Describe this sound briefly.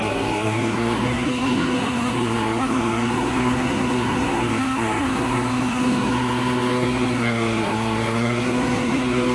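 Small engine of portable track-maintenance equipment running steadily.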